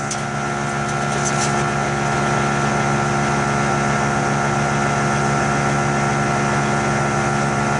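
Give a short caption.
Agrinova Zakandra drum wood chipper running steadily under load while shredding pine branches and needles, a constant engine-and-drum hum with a few sharp cracks.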